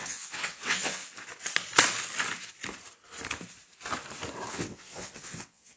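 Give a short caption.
A cardboard mailer envelope being torn open and handled.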